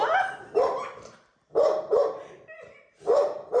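A dog barking about six times, mostly in quick pairs of short, loud barks.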